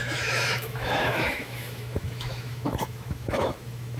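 Handling noise from the phone as it is moved, two soft swishes in the first half, then a few light clicks, over a steady low hum.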